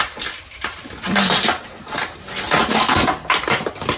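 Paper bag of whole wheat flour being unfolded and pulled open by hand: irregular crinkling and crackling of stiff paper, in several short flurries.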